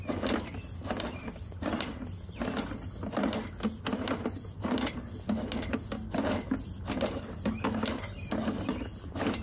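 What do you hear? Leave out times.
Sewer inspection camera cable being reeled back out of a mainline pipe.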